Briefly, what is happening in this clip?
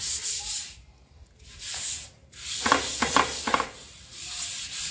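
Sandpaper rubbed by hand back and forth over a wet, soapy steel skid plate in steady rhythmic strokes.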